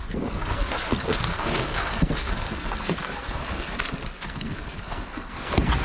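Water rushing and splashing around a paddled kayak, with wind buffeting the action-camera microphone. It grows louder about six seconds in, as the kayak runs through fast, shallow white water.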